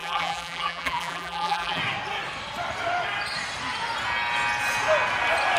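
Basketball being dribbled on a hardwood gym floor, with a few low bounces standing out, under the shouts and calls of players and spectators.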